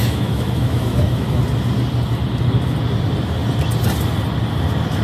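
Cabin noise inside a moving Mercedes-Benz Sprinter minibus: a steady low drone of engine and tyres on a wet road, with brief swishes at the start and about three and a half seconds in as cars pass alongside.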